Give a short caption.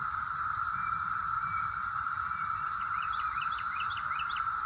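Steady high drone of insects in the field.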